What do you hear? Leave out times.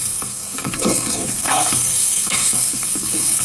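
Metal spoon stirring and scraping rice and vegetables as they fry in ghee in an aluminium pressure cooker.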